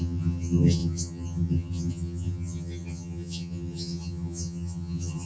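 Light rain coming down: separate raindrops ticking irregularly and close by, over a low steady rumble.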